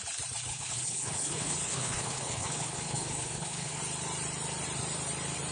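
Suzuki Smash's single-cylinder four-stroke engine being kick-started. It fires unevenly for about a second and a half, then settles into a steady idle.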